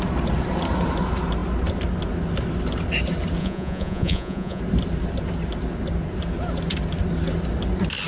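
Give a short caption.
A broken-down car rolling along as it is pushed, heard from inside the cabin: a steady low rumble of tyres on the road with scattered small ticks and creaks.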